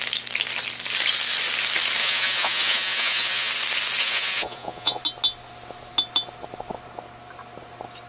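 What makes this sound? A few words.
frying meat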